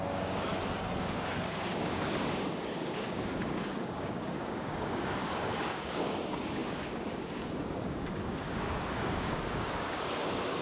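Ocean surf and wind rushing over the microphone, a steady noise that swells and eases.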